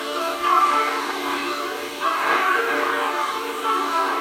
Soundscapes > Urban
Splott - Cardiff Oratory Bells Peel - Swinton Street
fieldrecording, wales, splott